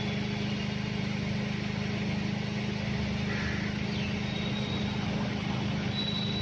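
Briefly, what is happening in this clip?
A steady low mechanical hum runs throughout.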